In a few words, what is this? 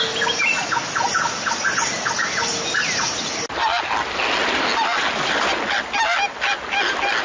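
flamingo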